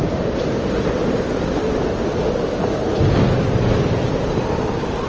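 Rainstorm at sea: a steady rushing of rain, wind and waves, swelling slightly a little past halfway.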